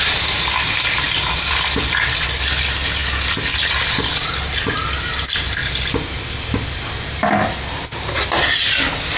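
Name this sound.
stirring wok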